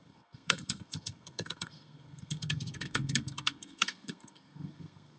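Typing on a computer keyboard, faint. A run of key clicks starts about half a second in, comes fastest around the middle, and stops about a second before the end.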